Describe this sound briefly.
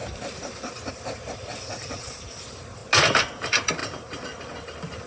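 Honeybees buzzing steadily around an opened hive.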